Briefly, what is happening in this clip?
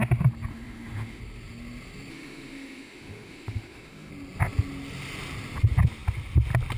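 Jet ski engine running and revving as it circles close by, its pitch shifting. Water sloshes and splashes against a kayak hull and the camera.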